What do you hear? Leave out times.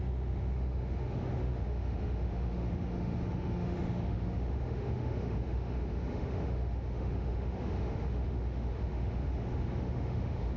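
Steady cabin drone of a Cessna 172's piston engine and propeller on landing approach, heard from inside the cabin. Its pitch shifts slightly a couple of times as power is adjusted.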